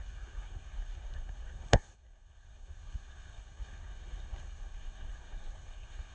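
Low steady rumble of wind on the microphone, broken by one loud, sharp knock about one and a half seconds in.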